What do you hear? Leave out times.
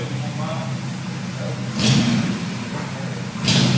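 The 283 small-block V8 of a 1964 Chevrolet El Camino running at low speed as the car creeps forward.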